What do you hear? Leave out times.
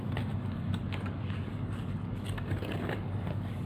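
Stiff printed card sheets of a 3D house puzzle rustling and clicking as they are handled and turned over.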